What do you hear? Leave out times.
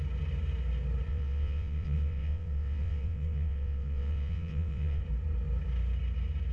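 A boat's engine running steadily under way, a loud, constant low rumble with a steady hum above it.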